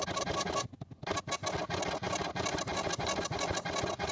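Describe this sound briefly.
Commodore MPS 1500C colour dot matrix printer printing a test page.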